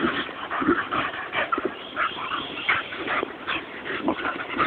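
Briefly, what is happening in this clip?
A harrier hound and a pitbull mutt play-fighting.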